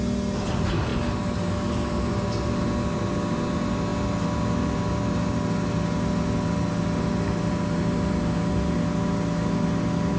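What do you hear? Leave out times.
Plastic injection moulding machine running: a loud, steady machine drone made of several held tones.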